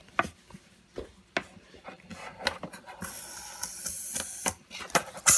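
Scattered light knocks and clicks from a plastic spinning top as it slows and wobbles on a hard surface. Then comes a steady high whirring hiss from a fidget spinner's metal bearing, which gets much louder about five and a half seconds in.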